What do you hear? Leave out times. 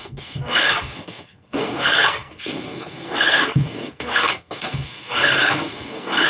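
Airless paint sprayer gun (Graco X17, fine-finish low-pressure tip) spraying shellac-based primer.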